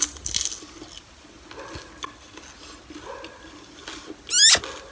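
A crispy pizza golgappa (puri shell) crunching in a bite, followed by quiet chewing and a couple of faint hums. About four and a half seconds in, a loud, brief, rising whistle-like glide.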